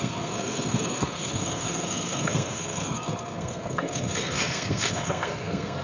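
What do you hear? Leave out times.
A woodworking power tool running and cutting wood.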